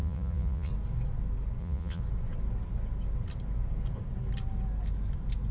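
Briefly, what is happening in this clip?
Steady low rumble heard inside the cabin of a Honda Mobilio idling in stopped traffic, with a few sharp ticks scattered irregularly through it.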